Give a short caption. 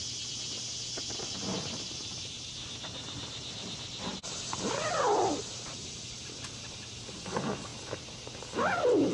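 Steady, high-pitched insect chorus, with a few short pitched calls falling in pitch over it.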